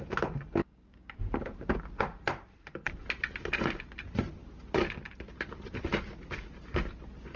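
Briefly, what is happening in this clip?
Lock&Lock plastic lunchbox lids pressed on and their snap-latch flaps clicked shut: a run of sharp plastic clicks and knocks.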